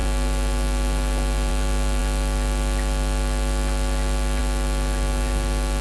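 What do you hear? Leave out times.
Steady electrical mains hum, a low buzz with a ladder of overtones, unchanging throughout; nothing else stands out above it.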